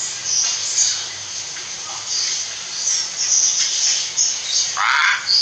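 Common hill myna calling: scattered short high chirps and whistles, a loud harsh call about five seconds in, and a short rising whistle just before the end.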